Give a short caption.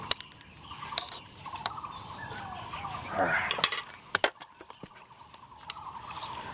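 Spoon and chopsticks clinking against a glass jar and a steel frying pan as food is served onto rice: scattered sharp clicks and taps. A continuous rapid trilling runs in the background.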